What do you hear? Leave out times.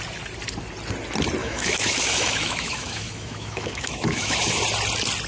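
A kayak paddled on a lake: soft splashes and water swishing from the paddle strokes, in a few longer swells with light knocks between.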